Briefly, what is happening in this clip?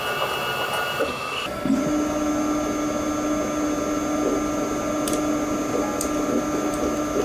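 Motor drive of a force-testing rig running as it raises the mounted scalpel and lowers it back into the meat.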